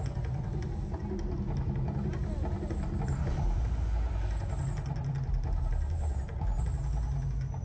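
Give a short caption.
Mirage volcano show eruption: a loud, deep continuous rumble with hissing bursts over it.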